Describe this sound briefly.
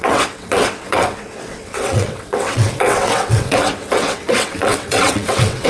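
Wooden spatula stirring and scraping thick mango pulp around a nonstick frying pan.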